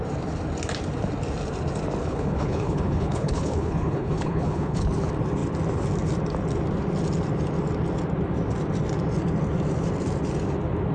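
Tortoiseshell cat biting and gnawing a plush toy on a wand, heard as scattered soft clicks and rustles over steady background noise.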